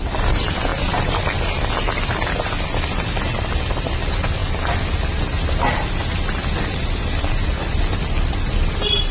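Fish curry simmering in an iron kadhai over a wood fire: a steady bubbling with scattered small pops and crackles.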